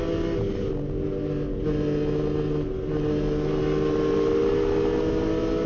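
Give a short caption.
BMW E46 M3's straight-six engine pulling hard on a race track, heard from inside the car.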